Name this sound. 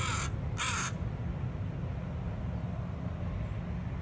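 crow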